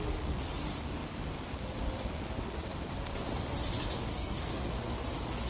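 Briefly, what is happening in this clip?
A run of short, high bird chirps over soft outdoor background.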